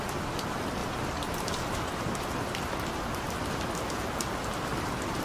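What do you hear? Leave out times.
Steady rain: an even hiss with scattered sharp drop ticks.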